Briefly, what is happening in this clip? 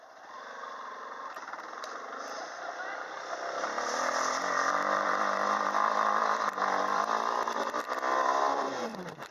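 Yamaha Serow 250's single-cylinder four-stroke engine pulling under throttle on a dirt trail.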